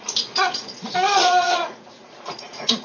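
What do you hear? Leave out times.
A purple toy chicken squealing in short pitched squawks as a dog bites and squeezes it.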